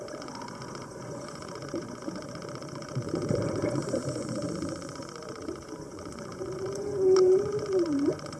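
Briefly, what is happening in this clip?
Muffled underwater noise heard through a camera housing on a dive, uneven and low-pitched, with a few sharp clicks.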